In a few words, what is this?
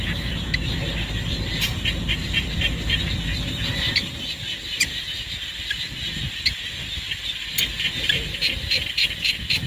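animal calls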